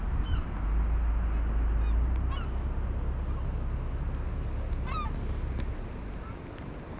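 A flock of birds calling in short, sharp bouts over a steady low rumble of wind on the microphone.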